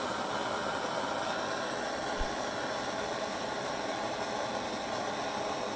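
Handheld gas torch hissing steadily as it heats a small melt of silver and copper for solder, with a single low thump a little under two and a half seconds in.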